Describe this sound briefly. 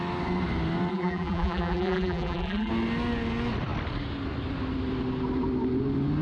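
2002 Arctic Cat ZR 800 snowmobile's two-stroke twin engine running under way. Its pitch rises and falls several times as the throttle is worked.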